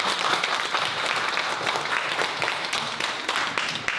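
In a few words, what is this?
applause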